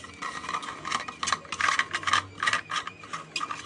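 A blue 3D-printed plastic nut being turned on the spool holder's large printed threaded spindle, the plastic threads rubbing and clicking in a quick, irregular series of dry scrapes.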